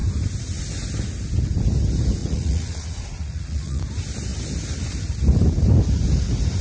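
Wind buffeting a phone microphone carried downhill by a skier, an uneven low rumble with a stronger gust about five seconds in, over the hiss of skis sliding on snow that swells and fades.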